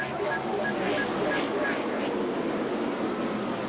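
A full field of NASCAR Cup stock cars with pushrod V8 engines accelerating together on a restart: many overlapping engine notes at full throttle, rising in pitch as the pack comes by. A short run of high beeps sounds over it during the first two seconds.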